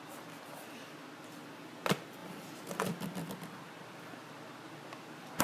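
Knocks and rustling from handling: one sharp knock, a stretch of rustling, then a quick run of about four loud knocks near the end.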